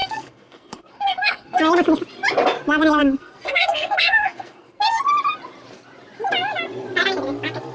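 Voices talking in short stretches, quieter than the main narration, in a small room.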